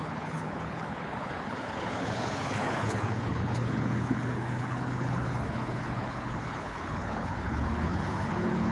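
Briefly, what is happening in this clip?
Steady road traffic on a busy city street.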